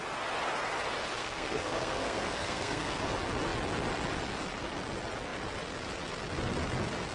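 Falcon 9 first stage's nine Merlin 1D engines at full thrust during liftoff: a dense, steady crackling noise that swells about half a second in and then holds.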